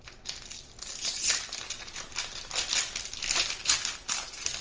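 Clear plastic shrink wrap being torn and pulled off a trading-card box by hand, crinkling and crackling in short irregular bursts.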